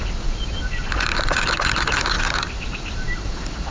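Steady low wind rumble on the microphone. About a second in, a hissing rustle lasts about a second and a half, and a few faint short bird chirps come and go.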